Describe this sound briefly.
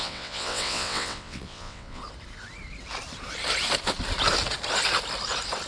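LC Racing EMB-WRC RC rally car, running a 4500kv brushless motor on 3S in rear-wheel drive, driven hard across grass and dirt: two loud passes of motor whine and tyre and gravel hiss.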